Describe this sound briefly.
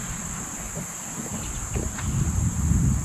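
Steady high-pitched drone of insects over a marsh.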